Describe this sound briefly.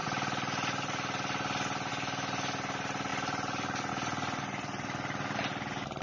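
Small engine-driven water pump running steadily, with water spraying from its hose.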